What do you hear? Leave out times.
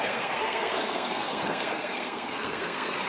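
Gas roofing torch burning steadily as it heats torch-on bitumen felt.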